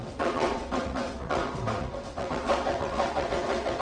Budapest, Jazz Club, East Gipsy Band